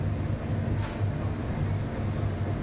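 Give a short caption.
Steady low hum and rumble inside a moving Vistadome train coach.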